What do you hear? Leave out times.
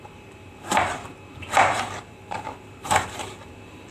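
Kitchen knife cutting tomatoes into pieces on a plastic cutting board, each cut ending in a sharp knock of the blade on the board.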